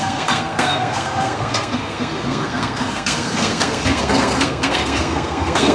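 A room full of pinball machines running and being played: irregular mechanical clicks and clacks from flippers and solenoids over a steady din of machine noise.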